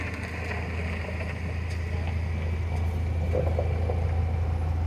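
Pickup truck's engine running close by as the truck pulls up: a steady low hum that slowly grows louder.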